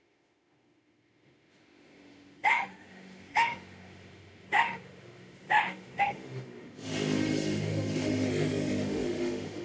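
A dog barks five sharp times about a second apart, then twice more near the end. In between, a passing vehicle's engine is heard for about three seconds.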